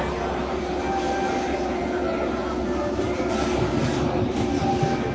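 Steady rolling mechanical rumble of a moving vehicle with a constant hum, growing rougher and louder in the last two seconds, with voices mixed in.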